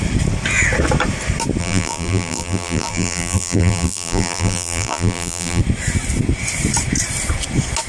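Sharp knocks of a steel fish-cutting knife striking a wet wooden chopping block as a fish is cut, coming irregularly, often about twice a second, over a low background rumble.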